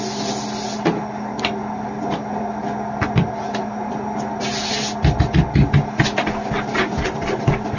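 Hands patting and pressing a stack of floured yufka dough sheets on a wooden table: a quick run of soft thumps about five and a half seconds in, with light taps and rubbing around it. There is a brief hiss near the start and another just before the thumps, over a faint steady hum.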